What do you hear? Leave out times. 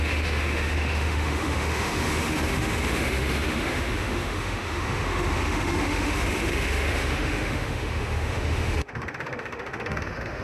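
Hürlimann tractors' diesel engines running, a steady low engine drone.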